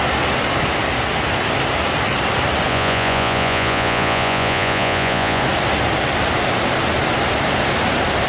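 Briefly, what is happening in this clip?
Heavy rain pouring down steadily on leaves and a roof, with water streaming off the eaves.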